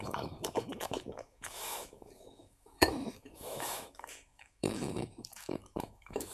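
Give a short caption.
French bulldog chewing food close to the microphone.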